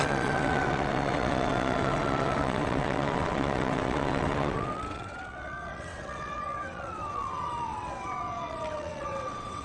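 Fire engine siren over a heavy engine-and-road din, its pitch sliding slowly downward. About five seconds in, the sound changes to quieter siren glides, rising and falling, with a short beep repeating about twice a second.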